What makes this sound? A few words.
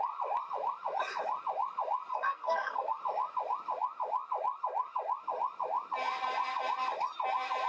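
siren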